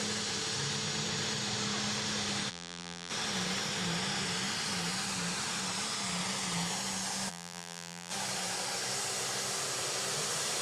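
International Harvester Limited Pro Stock pulling tractor's turbocharged diesel at full throttle under sled load, a loud, hard-running engine with a high turbo whine. Its pitch dips and recovers several times mid-pull, and the sound drops off sharply near the end.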